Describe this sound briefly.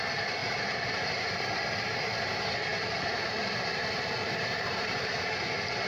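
Hot oil sizzling steadily on a large flat street-stall griddle as a batch of food fries in it.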